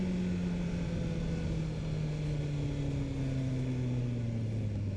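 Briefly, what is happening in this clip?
Sport motorcycle engine heard on the move.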